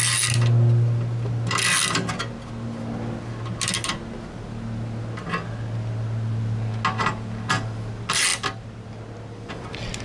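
Ratchet screwdriver tightening license-plate screws on a bumper mount: short runs of ratchet clicking, four in all, with a few small metallic ticks between them, over a steady low hum.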